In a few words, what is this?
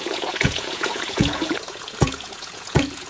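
mortar and pestle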